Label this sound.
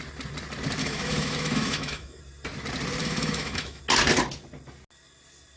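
sewing machine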